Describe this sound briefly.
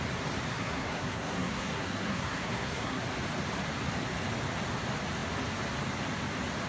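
Waterfall and river rapids rushing steadily.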